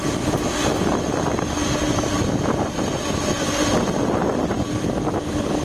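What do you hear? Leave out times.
Boeing 747-400 LCF Dreamlifter's four turbofan jet engines running at taxi power: a steady rushing jet noise with a high, even whine laid over it.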